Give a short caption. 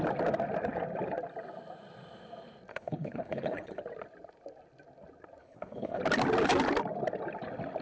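Scuba diver breathing through a regulator, heard underwater.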